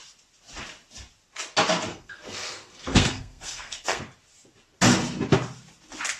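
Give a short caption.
Wooden kitchen wall cupboard door opened and shut, amid a string of knocks and clatters of jars and a plastic food container being handled.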